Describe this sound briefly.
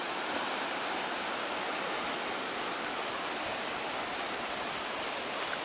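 Steady wash of ocean surf breaking on a rocky shore, heard from above.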